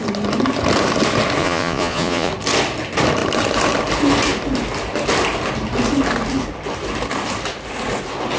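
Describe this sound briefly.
Dry instant noodles and their plastic packet being handled close to the microphone: dense crackling and crinkling with many irregular sharp clicks.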